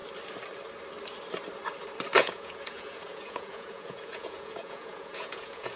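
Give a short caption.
Cardboard parcel being cut open with a pocket knife and handled.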